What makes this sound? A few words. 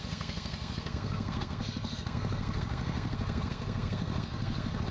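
circular saw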